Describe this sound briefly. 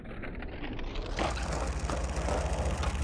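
Skateboard on concrete: a steady low rumble of wheels rolling.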